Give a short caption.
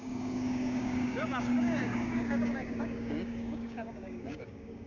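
Engine hum and road noise from a moving vehicle on a highway, in several short cuts, with wind on the microphone.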